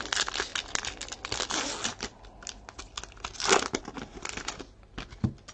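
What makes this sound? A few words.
card pack wrapper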